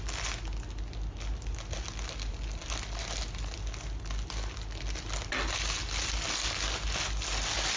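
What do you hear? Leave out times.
Plastic courier mailer bag crinkling as it is cut open with scissors and a plastic-wrapped item is pulled out.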